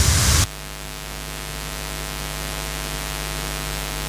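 Steady electrical hum with many faint overtones under a low hiss, the noise floor of a sound system or recording channel. A louder noisy stretch at the start cuts off suddenly under a second in.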